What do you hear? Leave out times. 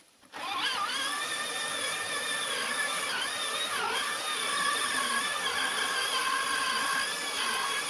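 High-pitched whine of RC crawler trucks' electric motors and gearboxes driving through deep mud and water.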